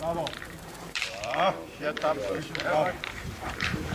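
Background voices talking, broken by several short, sharp clicks.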